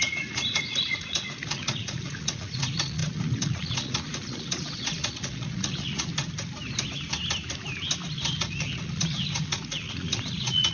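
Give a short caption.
Water running and splashing over a small model watermill on a garden stream, with a fast, continuous clicking clatter. Birds chirp now and then over it.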